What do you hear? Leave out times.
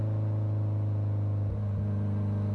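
Mitsubishi Lancer Evolution X GSR's big-turbo 2.0-litre turbocharged four-cylinder engine, heard from inside the cabin while driving.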